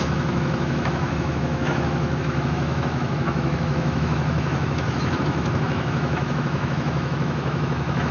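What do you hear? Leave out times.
Heavy-equipment diesel engine running steadily at a hydraulic static pile driver, with scattered sharp clicks and knocks over the drone.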